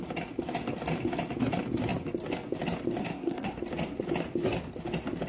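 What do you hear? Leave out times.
Sewing machine running at speed while stitching free-hand machine embroidery, its needle giving a rapid, steady clatter.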